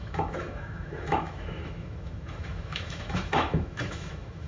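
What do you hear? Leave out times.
Kitchen prep noises: about six separate sharp knocks and clicks of a knife and utensils on a cutting board and countertop.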